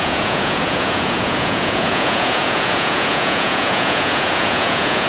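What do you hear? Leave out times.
River in full flood, muddy water churning through rapids: a loud, steady roar of rushing water.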